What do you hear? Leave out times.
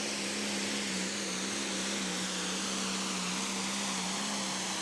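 Limited Pro Stock pulling tractor's diesel engine running flat out under load as it pulls the sled, holding a steady pitch.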